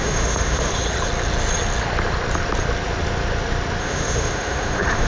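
Steady rush of water pouring over a spillway, with a few faint ticks in the first half.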